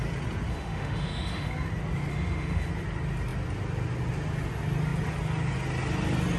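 Street traffic noise: a steady low engine hum over a general street haze, with two faint short high tones near the start, growing louder near the end.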